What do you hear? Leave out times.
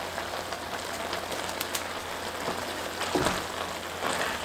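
Pasta and ground pork sizzling in an enameled braiser, a steady hiss.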